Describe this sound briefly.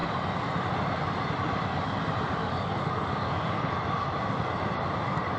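A passenger train hauled by a WAP-4 electric locomotive passes close by, its coaches rattling steadily over the rails.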